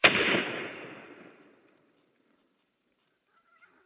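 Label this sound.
shotgun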